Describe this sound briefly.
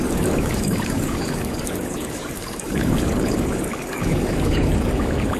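Forest stream running, a steady rush of flowing water.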